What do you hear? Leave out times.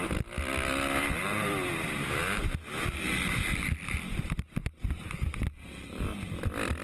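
250-class motocross bike engine at race pace, heard from the rider's helmet: its pitch sweeps up and down over and over as the throttle is opened and chopped, with frequent brief drops in level between the pulls.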